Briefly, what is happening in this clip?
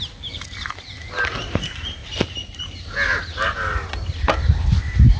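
Close-up eating sounds of a man eating cooked crab by hand: chewing, sucking meat from the pieces and wet smacking, with scattered short clicks.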